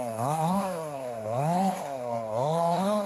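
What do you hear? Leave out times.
Two-stroke chainsaw cutting through a felled log.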